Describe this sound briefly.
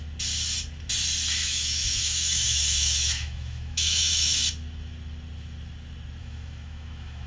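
Plural-component spray gun hissing as it sprays Sauereisen No. 210X SewerGard epoxy lining onto a manhole wall.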